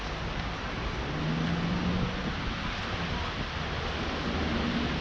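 Outdoor street ambience: steady wind rumble on the microphone over the wash of traffic.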